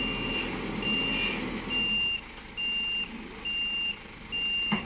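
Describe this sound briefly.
Merlo telehandler's engine running and revving as it works the pallets off the trailer, with scattered metallic knocks.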